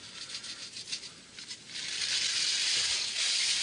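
Celery salt being shaken from its container onto mashed vegetables, with the plastic bag over the hand crinkling. A dry rattling rustle that grows louder about halfway through and is loudest near three seconds.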